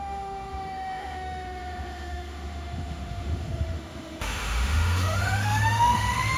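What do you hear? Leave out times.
Fire engine's mechanical siren winding up to a high wail.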